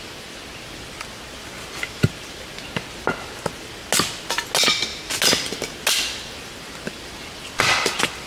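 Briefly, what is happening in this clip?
Hatchet striking and splitting a cedar billet on a stump chopping block.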